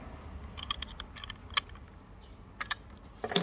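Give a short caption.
Angle grinder with a red abrasive cleaning disc running steadily against a rusty steel axe head, taking rust off the surface, with a slightly wavering whine over a hiss.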